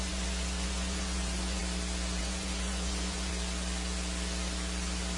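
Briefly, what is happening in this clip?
Steady electrical hiss with a mains hum underneath, holding at an even level throughout, with no speech over it.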